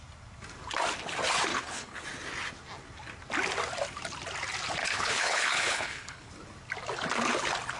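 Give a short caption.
Creek gravel and water shovelled into a classifier screen over a bucket standing in a shallow creek.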